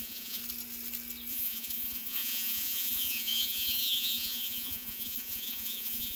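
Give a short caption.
Sausage patties sizzling on a hot Blackstone flat-top griddle as they are pressed flat under parchment paper.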